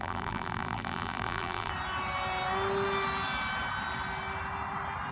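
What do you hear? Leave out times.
Small RC model plane's motor and propeller whining as it flies overhead.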